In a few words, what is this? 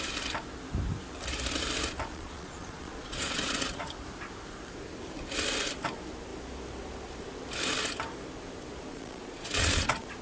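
sewing machine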